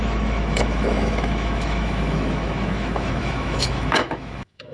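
Steady low hum and rushing noise, with a few light clicks and one sharp knock about four seconds in. The sound then cuts off abruptly.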